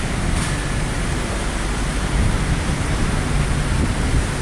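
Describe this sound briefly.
Steady low rumble of city road traffic.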